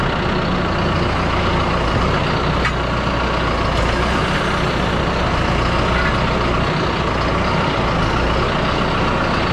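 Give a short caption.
John Deere 5100R tractor's diesel engine running steadily as the tractor drives, with a constant low hum and a few faint clicks.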